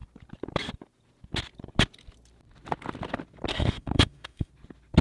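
Irregular clicks, taps and scrapes of hardware and a cordless drill being handled against an overhead wooden cabinet, busier in the second half.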